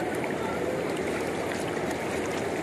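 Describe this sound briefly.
Steady rush of flowing river water, an even wash of noise without breaks.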